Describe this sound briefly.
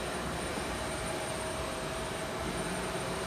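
Steady whir of powered-up shop machinery, a constant drone with a thin, even whine on top and no change in speed.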